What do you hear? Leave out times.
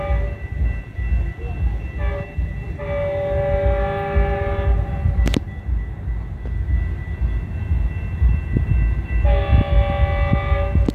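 An approaching Metrolink train's locomotive horn sounding a series of multi-note chord blasts, mostly long with a few short ones, in groups, with a low rumble underneath.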